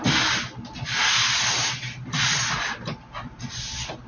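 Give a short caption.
Hand rubbing strokes across the face of a sign panel on a worktable.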